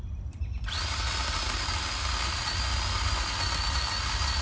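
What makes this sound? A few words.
pole saw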